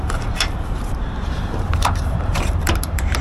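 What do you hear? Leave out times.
Low steady hum of an idling vehicle engine, with scattered light clicks, clinks and rubs as a cord is pulled taut and tied at the rear of a truck trailer.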